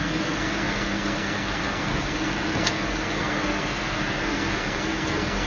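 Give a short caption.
Steady background hum.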